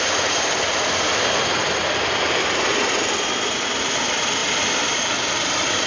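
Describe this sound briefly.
Airbus A320 jet engines at takeoff thrust through the takeoff roll and lift-off.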